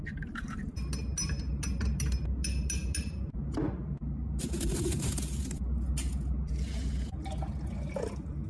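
Glassware clinking at a small glass measuring jug of water and bamboo charcoal powder: a run of sharp, ringing clinks. About halfway through comes a short dry rustle of loose oolong tea leaves being handled, then a few light clicks near the end.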